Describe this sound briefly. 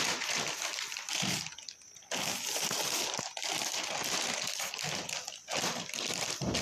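Clear plastic packaging bag crinkling and rustling as it is handled.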